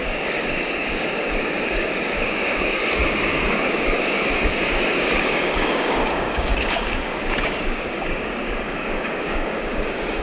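Sea surf washing along the shore, with wind buffeting the microphone. A few faint clicks come through, around the middle and near the end.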